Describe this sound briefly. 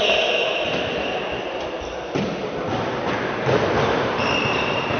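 Handball practice on a wooden sports-hall floor: the ball bouncing and being caught and thrown, with scattered knocks and short high squeaks of shoes on the parquet.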